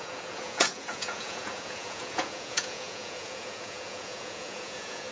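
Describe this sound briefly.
Metal clanks and knocks from a hand-operated QMR2-40 interlocking brick press as its long steel lever is raised and pulled down.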